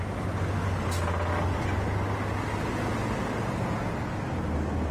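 Steady low rumble of road traffic, with a brief hiss about a second in.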